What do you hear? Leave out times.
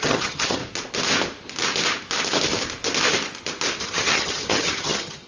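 Ground firework fountain spraying sparks, with a dense, continuous run of rapid crackling pops.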